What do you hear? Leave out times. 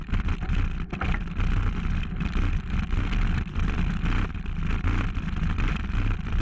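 Mountain bike riding over a dirt forest trail, picked up by a handlebar-mounted camera.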